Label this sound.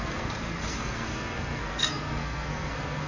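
dishes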